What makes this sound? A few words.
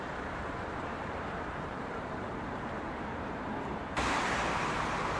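traffic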